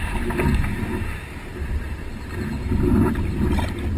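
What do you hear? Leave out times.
Paddleboard being paddled on calm water: splashing and lapping of water against the board, rising and falling unevenly, over irregular low rumbling and soft thumps picked up through the board-mounted camera.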